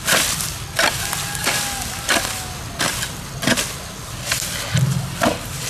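Repeated sharp chopping strokes, eight in a row at a steady pace of about one every two-thirds of a second.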